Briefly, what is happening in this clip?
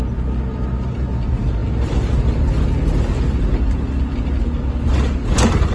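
Volvo B11RT coach's 11-litre six-cylinder diesel running as the coach drives, heard inside the passenger cabin as a steady low drone. A few short knocks or rattles come through.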